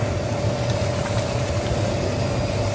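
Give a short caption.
Motor of an automatic stirring cooking kettle running steadily as its paddle turns a thick chilli sauce: an even hum with one constant mid-pitched tone over a low drone.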